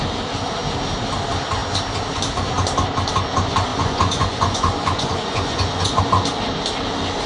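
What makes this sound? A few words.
stone carving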